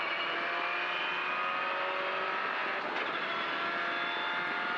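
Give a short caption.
Race car engine at full throttle heard from inside the cabin, its pitch climbing steadily.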